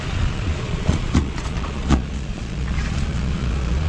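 The low hum of an engine running close by, which settles into a steady drone about halfway through, over a constant outdoor hiss. A few sharp clacks come in the first half.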